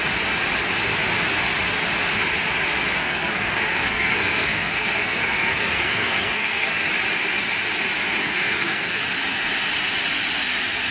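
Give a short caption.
Boeing 737 jet engines running at low taxi power while the airliner taxis, a steady, even jet whine and rush of noise.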